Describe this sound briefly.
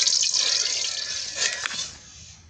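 Hot oil sizzling in an aluminium wok on a gas stove.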